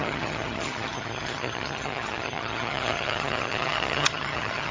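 KAMAZ garbage truck's diesel engine running steadily as it empties the rubbish bins, with one sharp clank about four seconds in.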